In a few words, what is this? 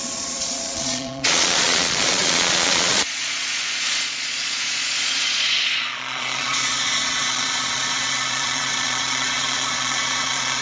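air compressor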